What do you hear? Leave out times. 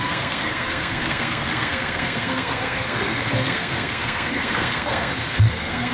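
Meat sizzling on a wire-mesh yakiniku table grill over charcoal.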